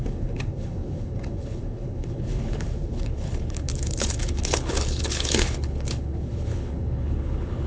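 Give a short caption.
Trading cards rustling and clicking against each other as a stack is handled and flipped through, in scattered short bursts over a steady low hum.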